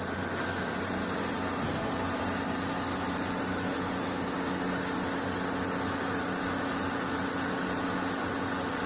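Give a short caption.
Steady hum of a running machine tool driven by an electric motor, with a few brief knocks scattered through it.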